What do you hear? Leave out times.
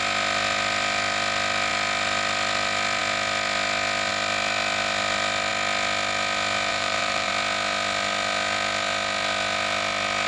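Cordless handheld tire inflator (JM-8817) with its small compressor running steadily, pumping up a car tire toward its 40 PSI automatic cut-off: an even, unchanging drone.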